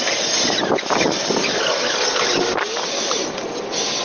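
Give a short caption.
Steady background hiss with scattered light clicks and knocks as metal rules and tools are handled and set down on a wooden workbench.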